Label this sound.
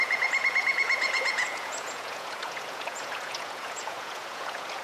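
river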